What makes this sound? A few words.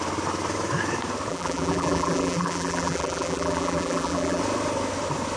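motorcycle engine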